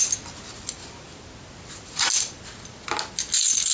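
Handful of 90% silver Washington quarters clinking and jingling together in the hands as a roll is tipped out. It comes in three short bursts: one at the very start, one about one and a half seconds in, and the longest near the end.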